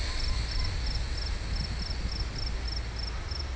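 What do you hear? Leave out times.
Gusty wind buffeting the microphone in a steady low rumble.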